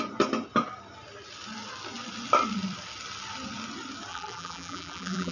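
A few clinks of a metal pan lid being lifted off the pan, then the masala of ground shallots and spices sizzling steadily in oil, with one knock midway. The masala is well sautéed, with the oil separating out.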